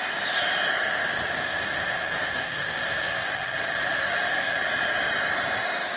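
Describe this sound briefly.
Fully assembled turbocharger spinning at high speed on a test bench: a steady rush of air with a thin, high whine above it, as it is run to check that it blows strongly.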